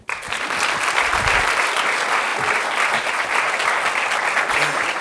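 Audience applauding, starting a moment in and keeping up steadily.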